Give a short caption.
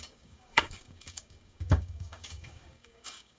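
Hands handling trading cards and a plastic-wrapped card pack on a tabletop.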